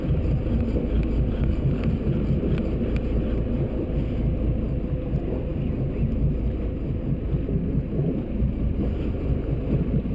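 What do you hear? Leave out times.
Outboard motor of a small fishing panga running steadily, with wind buffeting the microphone.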